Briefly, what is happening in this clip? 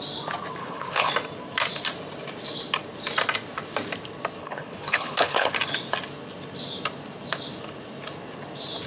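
Irregular sharp plastic clicks and taps from a Hyundai Veloster folding side-mirror motor unit being handled and seated into the mirror housing.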